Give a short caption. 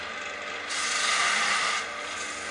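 Wood lathe running with a turning tool cutting a spinning wooden box blank.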